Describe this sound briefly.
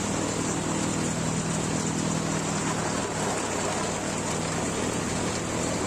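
Forage chopper (chaff cutter) running steadily, a low machine hum under the dense hiss of chopped green maize being blown out of its discharge spout and showering onto the silage pile.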